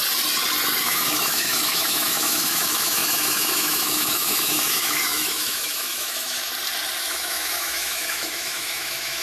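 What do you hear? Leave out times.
Commercial toilet with a chrome manual flushometer valve flushing.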